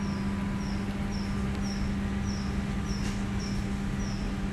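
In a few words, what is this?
bird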